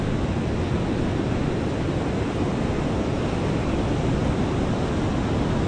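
Ocean surf breaking on a beach, a steady even rushing wash with no single crash standing out.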